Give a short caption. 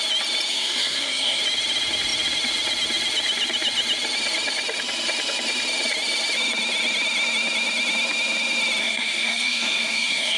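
Power drill with a cobalt bit boring through a steel hinge piece, the bit squealing steadily as it cuts.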